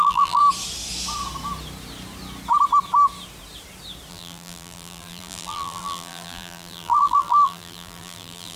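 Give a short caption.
Zebra dove cooing.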